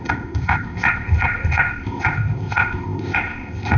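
Chef's knife slicing garlic cloves on a wooden cutting board: a steady run of sharp knocks, about two or three a second, as each cut strikes the board.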